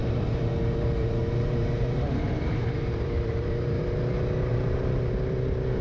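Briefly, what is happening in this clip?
Royal Enfield Continental GT 650's parallel-twin engine running at a steady cruise under heavy wind rush.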